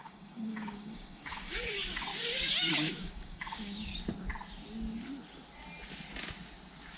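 Crickets trilling steadily in one high, unbroken tone, with a few faint lower sounds that rise and fall in pitch now and then.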